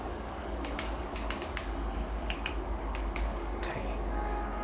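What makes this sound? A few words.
button clicks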